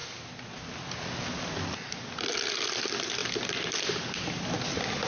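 A spatula scraping thick cream cheese filling out of a stainless-steel Thermomix mixing bowl into a plastic piping bag, with rustling of the bag. The scraping is light at first and becomes a busy run of uneven scrapes and rustles a little under two and a half seconds in.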